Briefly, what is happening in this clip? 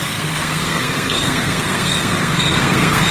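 Steady outdoor background noise that slowly grows louder, with faint high-pitched chirps coming and going.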